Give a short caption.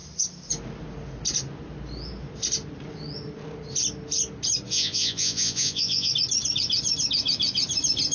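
Olive-backed sunbird singing.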